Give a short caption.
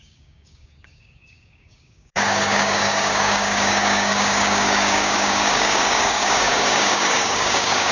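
Scattered light knocks and taps from handling foam-board insulation, with birds chirping.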